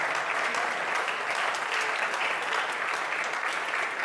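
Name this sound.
audience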